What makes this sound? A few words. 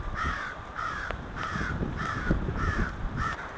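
crow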